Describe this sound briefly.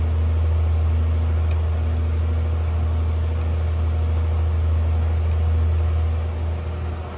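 Early-1980s Artic Breeze 12-inch table fan running steadily, a deep rumble with a steady hum and a rush of air.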